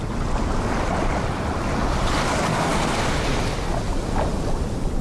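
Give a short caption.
Wind buffeting the microphone in a steady low rumble.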